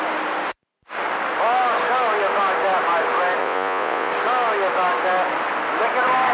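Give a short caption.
CB radio receiver opening up on a keyed carrier.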